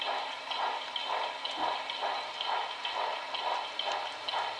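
Model steam locomotive chuffing at a slow, even beat of about two chuffs a second, with a faint steady hum under the first half.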